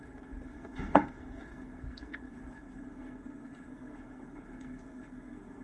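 A ceramic mug set down on a wooden table with one sharp knock about a second in, followed by a few faint small clicks over a low steady hum.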